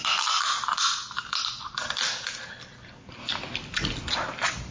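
Snow crab leg shells cracking and crunching as they are bitten and pulled apart by hand: a quick run of sharp cracks and clicks, densest in the first two seconds, then a few scattered snaps.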